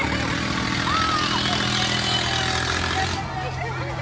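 Fairground noise heard from a moving ride cabin. A steady low machine hum runs under a rushing hiss that stops suddenly a little over three seconds in, with a brief rising-and-falling pitched call or voice just after the first second.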